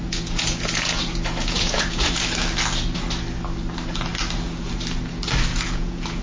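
A Feastables chocolate bar's wrapper being peeled and unfolded by hand, with quick crinkles and crackles throughout and one louder knock about five and a half seconds in.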